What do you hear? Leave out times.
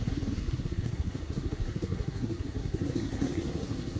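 Dirt bike engines running at low revs close by, a steady chugging with slight swells of throttle. One bike is very loud, which the riders put down to its using too much oil.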